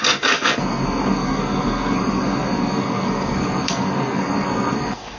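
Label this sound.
roulette wheel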